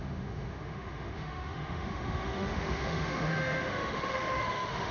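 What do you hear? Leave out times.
South Western Railway suburban electric multiple unit running along the platform. There is a steady rumble of wheels on the track.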